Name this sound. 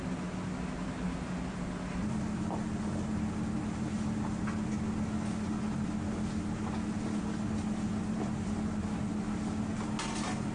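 kitchen equipment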